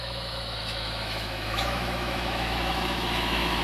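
JCB backhoe loader's diesel engine running steadily, growing louder about halfway through as it works the front loader arm.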